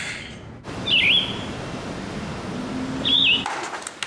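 A small bird chirping twice, each a short warbling call, about two seconds apart, over a steady background hiss.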